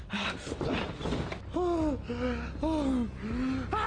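Wordless vocal sounds from a person: hard breathy gasps for the first second and a half, then four short cries in quick succession, each rising and falling in pitch, like pained groans.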